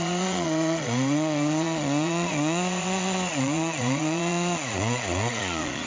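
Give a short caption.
Two-stroke chainsaw sawing the back cut of a birch trunk, its engine note dipping and recovering over and over as the chain bites into the wood.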